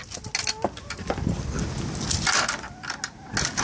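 Knocks, clatter and rustling as a wooden garden gate with reed screening is handled and pushed through, with two louder scrapes in the second half.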